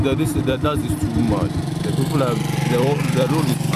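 A motorcycle engine running steadily, an even pulsing hum, with people's voices over it.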